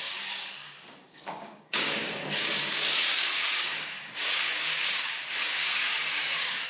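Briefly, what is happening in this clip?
Handheld corded electric drill boring into a hardwood handrail block, running in bursts as the trigger is pulled and released.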